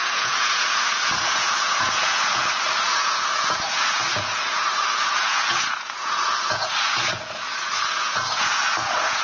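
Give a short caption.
A metal spatula scrapes and taps a steel wok with little frying heard.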